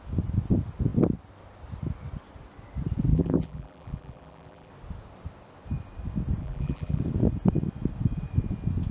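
Wind buffeting the microphone in irregular low gusts, with a longer, busier spell of gusting in the second half.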